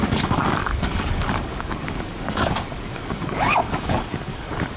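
A nylon stuff sack being handled: rustling and small clicks, with a short rising-and-falling squeak a little past halfway.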